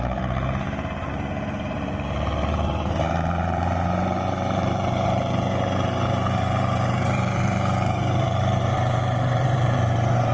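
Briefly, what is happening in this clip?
Belarus diesel tractor engine running steadily under heavy load while it pulls a trolley piled high with sugarcane.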